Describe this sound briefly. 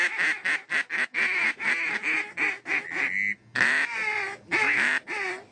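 Loud, rapid mallard-style quacking and fast feeding chatter, running almost without pause and broken by a few short gaps.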